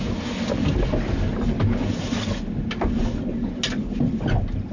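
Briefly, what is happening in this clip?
Knocks, clicks and rustling as someone in foul-weather gear moves about the cabin of a small sailboat and climbs out through the companionway hatch, over a steady low hum of boat noise.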